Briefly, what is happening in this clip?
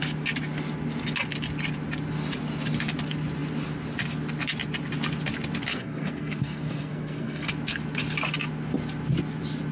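Scattered light clicks and clatter of small plastic and metal RC buggy parts and tools being handled on a workbench, over a steady low hum.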